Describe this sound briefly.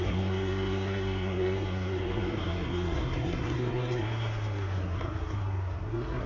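Kawasaki KLX 140 dirt bike's single-cylinder four-stroke engine running while being ridden, its pitch rising and falling as the throttle is opened and eased off.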